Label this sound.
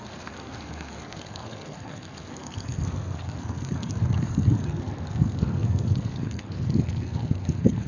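fountain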